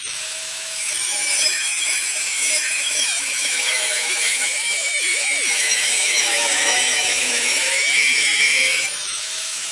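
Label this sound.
angle grinder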